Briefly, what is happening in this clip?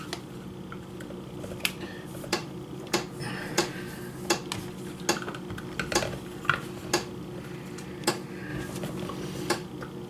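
Pizza cutter cutting a flour tortilla, its wheel clicking and clinking against a hard surface in an irregular string of sharp ticks.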